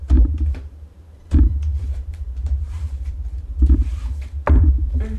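Tarot cards being shuffled and handled on the desk: a rustle of cards, four dull knocks, and a steady low rumble of handling noise.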